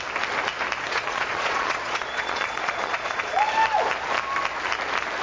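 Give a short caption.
Audience applauding steadily, a dense sustained clapping, with a few short cheers rising above it now and then.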